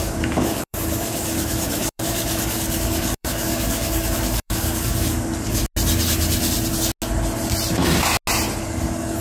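Pencil rubbing on paper as a drawing is coloured in, over a faint steady hum, with a brief louder rustle about eight seconds in. The sound cuts out for a moment about every second and a quarter.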